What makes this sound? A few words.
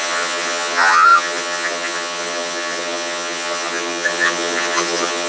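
human hum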